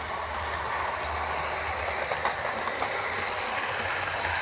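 00 scale model trains running on the layout: a steady hum and rattle of small motors and wheels on the track, with a few faint ticks.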